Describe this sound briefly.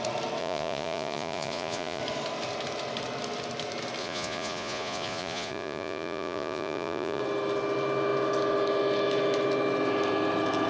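Model Class 66 diesel sound from an ESU LokSound decoder through a small EM2 speaker: the recorded EMD two-stroke V12 engine running steadily under power.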